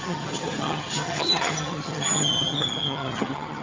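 Indistinct voices over steady background noise, with a few sharp clicks.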